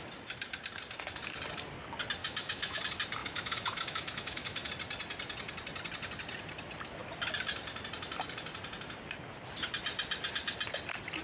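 Insects calling: a steady high-pitched drone with several bouts of rapid pulsing trills, and a few sharp clicks.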